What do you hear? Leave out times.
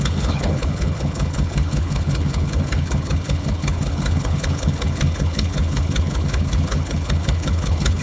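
Small narrow-gauge diesel locomotive engine running with a steady knocking beat. The beat grows clearer as the locomotive comes closer.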